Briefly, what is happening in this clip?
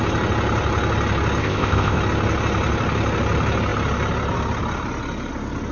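The diesel engine of a 2001 International conventional school bus running steadily.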